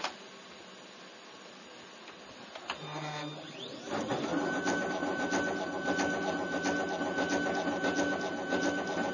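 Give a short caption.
Hobby CNC milling machine's axis drive motors moving the table to a new measuring point.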